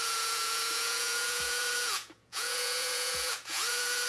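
Combat robot's drive motors spinning the wheels off the ground on a test stand, a steady electric whine. It cuts out twice and spins back up each time as the transmitter stick is released and pushed again. The motors are being run so that the two sides' speeds can be matched by ear.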